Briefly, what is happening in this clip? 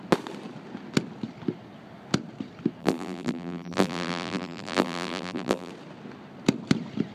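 Aerial fireworks display.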